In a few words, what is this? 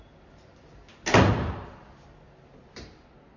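door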